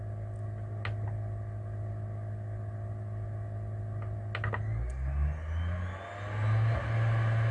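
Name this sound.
CD recorder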